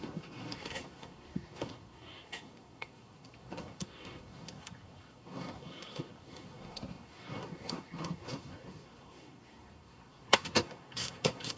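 Oliver No. 5 typewriter's carriage stepping and sliding under the pull of its newly reattached mainspring drawband: scattered light mechanical clicks and rattles, then a short run of louder sharp clicks near the end. The mainspring is working again and drawing the carriage.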